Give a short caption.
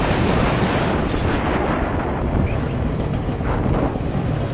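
Dirt bike engine running under way over a rough trail, with heavy wind rush on the bike-mounted camera's microphone.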